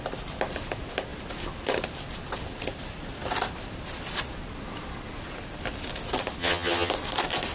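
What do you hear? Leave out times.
Scissors snipping through a nylon coat and its lining, with the nylon fabric crinkling as it is handled. The cuts come one at a time at uneven intervals.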